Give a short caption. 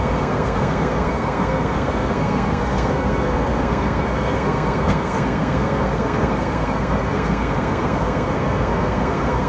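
Steady airliner cabin noise during descent: engines and rushing airflow heard from inside the cabin, deep and even, with a thin steady high whine on top.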